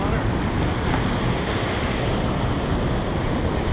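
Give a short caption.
Steady wind noise on the microphone mixed with ocean surf washing in.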